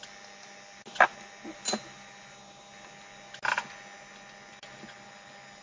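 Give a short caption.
Hands handling wires, a circuit board and small tools on a silicone work mat.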